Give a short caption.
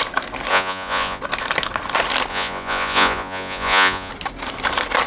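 Crinkly blind-bag wrapper torn open and crumpled by hand: an irregular run of rustles and crackles.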